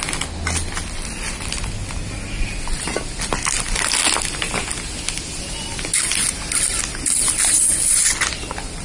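Dry rustling and crinkling in short, irregular bursts: one about three and a half seconds in, then a loudest cluster from about five and a half to eight seconds in.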